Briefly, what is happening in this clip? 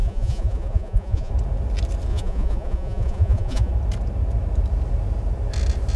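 Car engine running, heard from inside the cabin as a steady low rumble.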